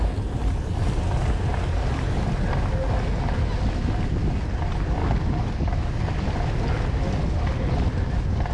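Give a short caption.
Wind rushing and buffeting over the microphone of a camera riding on a cyclocross bike, with the hiss and crunch of the tyres through wet sand and the drivetrain rattling underneath.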